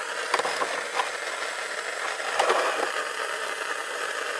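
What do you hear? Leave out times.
Handheld gas torch flame hissing steadily.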